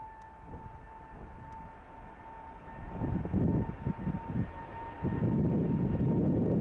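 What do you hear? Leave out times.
Boeing 777-300ER's GE90 turbofan engines on the runway: a steady fan whine over an uneven low rumble.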